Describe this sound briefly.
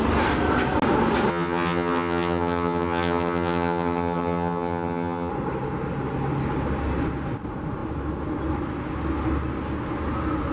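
São Paulo Metro electric trains running past on track.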